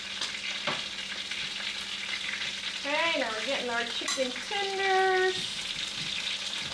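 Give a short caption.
Chicken tenders sizzling steadily as they pan-fry in hot oil, with a few sharp clicks of a utensil against the pan as pieces are lifted out onto a plate.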